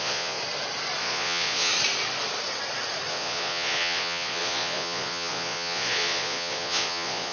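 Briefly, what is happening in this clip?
Steady high-pitched hiss of outdoor background noise.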